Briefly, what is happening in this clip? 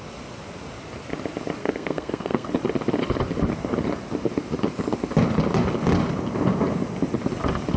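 Fireworks display: a dense, rapid crackle of many small bursts from shells and fountains.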